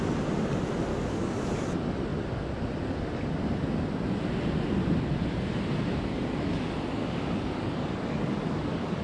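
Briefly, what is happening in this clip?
Ocean surf breaking and washing up the beach in a steady roar of noise, with wind on the microphone.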